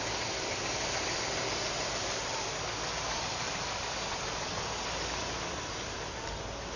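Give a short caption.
Vehicle engine and tyres on a gravel road, heard from inside the moving vehicle: a steady rumble and hiss of road noise.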